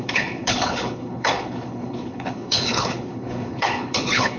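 A metal spoon stirring and scraping pieces of pork in a large stainless steel pot, with sharp clinks against the pot several times at irregular intervals.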